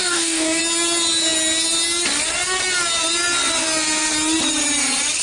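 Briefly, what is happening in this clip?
Cordless Dremel rotary tool with a cut-off disc cutting through a plastic fender flare.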